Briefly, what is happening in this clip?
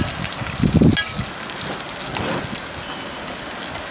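Chopped onions, garlic and green chillies sizzling in hot oil in a shallow pan over a wood fire, stirred with a perforated metal ladle.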